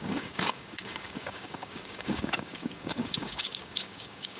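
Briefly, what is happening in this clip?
Wires and plastic connectors being handled in a car's wiring harness under the dashboard: scattered faint rustles and taps, with a few sharper plastic clicks.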